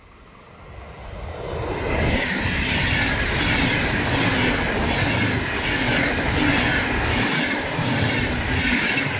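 Deutsche Bahn Intercity passenger train, a long rake of coaches, passing close by on the rails at speed. It builds up about a second in, stays loud with a steady rush of wheels on rail, and starts to fade right at the end.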